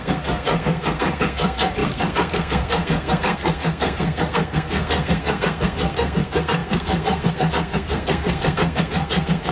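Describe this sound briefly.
A steam locomotive working hard under load as it approaches, its exhaust beating in a fast, even rhythm, with steam hissing from the open cylinder drain cocks.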